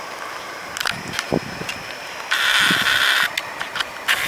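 Handling noise from a handheld camera being carried around: a sharp click about a second in, then two rustling bursts of about a second each.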